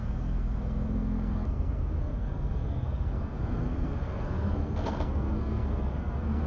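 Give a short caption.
Road traffic.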